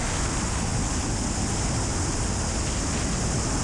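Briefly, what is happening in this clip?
Steady, loud rush of wind over a wing-mounted camera's microphone on a Duo Discus glider in flight under aerotow.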